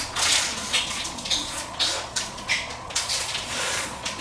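Someone eating a piece of chicken liver: soft, irregular mouth clicks from chewing and nibbling, a few a second.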